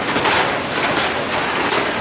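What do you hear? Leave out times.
Steady rain falling on wet ground and surfaces, with many sharp individual drop hits.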